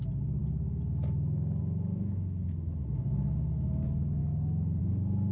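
Subaru WRX STI's turbocharged flat-four engine heard from inside the cabin, pulling hard under acceleration. Its pitch climbs, drops back at a gearshift about two and a half seconds in, then climbs again through the next gear.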